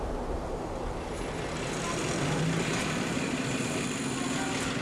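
Steady city traffic noise: a busy road with cars and trucks passing.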